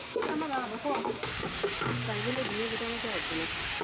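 Long-handled paddles scraping and knocking against a large steel pan as a big batch of chicken and brinjal curry is stirred, over a steady sizzle of frying that grows a little louder in the second half.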